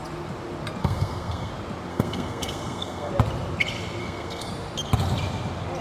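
Volleyball being struck by hands several times in a rally, sharp smacks about a second apart, mixed with short high squeaks of court shoes on the floor, echoing in a large indoor arena.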